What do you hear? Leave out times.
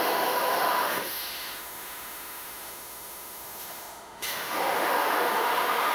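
Hypertherm Powermax 30 XP plasma cutter on a CNC table cutting through powder-coated sheet steel.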